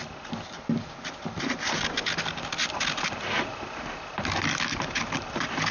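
Hands splicing mains wires into the converter's wiring: irregular scraping and small clicks, with a sharp knock about half a second in and denser scraping and rustling from about four seconds in.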